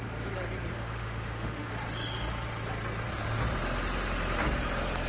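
Car engine idling, a steady low hum, with a sharp click about four and a half seconds in.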